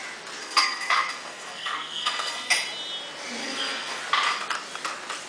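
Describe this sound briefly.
A metal food bowl clinking and ringing briefly a couple of times, amid scattered light knocks and taps as kittens play with things on a tiled floor.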